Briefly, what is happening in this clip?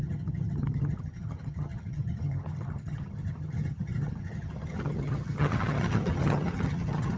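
Chevrolet Silverado's LS V8, fitted with a Brian Tooley Racing Truck Norris camshaft and breathing through a Flowmaster 10 series muffler, idling with a lopey idle that has been tuned smoother, not choppy.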